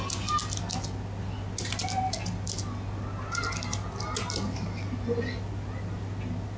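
Typing on a computer keyboard: three quick bursts of keystrokes, then a single click near the end.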